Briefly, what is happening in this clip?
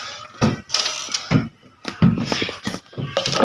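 Irregular knocks, clicks and rustling as someone handles things close to the phone, reaching into an overhead cabinet.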